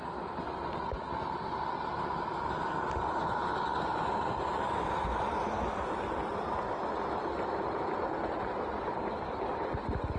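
Large-scale model of Bridgton & Saco River locomotive No. 7 running along its track with a train, a steady rolling and running-gear noise with a faint steady whine. It grows louder as the locomotive passes close about halfway through, then eases off. A single sharp click sounds just before a second in.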